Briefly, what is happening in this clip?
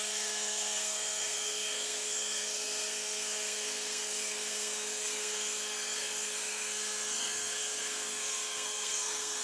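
CNC wood lathe turning a wooden spindle: a steady motor hum under the continuous hiss and rasp of the cutter shaving wood from the spinning blank.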